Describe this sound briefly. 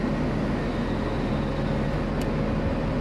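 Passenger trains running at the platforms.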